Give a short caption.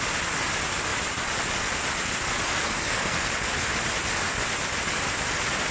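Strings of red Chinese firecrackers going off in a dense, unbroken rattle of rapid bangs at a steady loudness.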